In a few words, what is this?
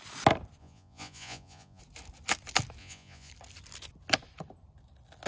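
knocks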